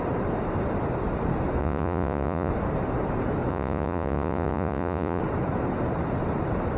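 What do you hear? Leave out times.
Water pouring over a river weir and churning in the pool below.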